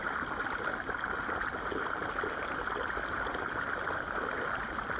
Utena, Lithuania, underwater at sinking pipe
hydrophones at the sinking pipe of the fountain